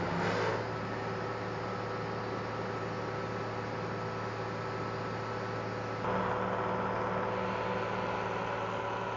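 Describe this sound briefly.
BM Volvo S950 combine harvester's 120 hp Volvo Penta diesel engine running at a steady speed with a rasping exhaust.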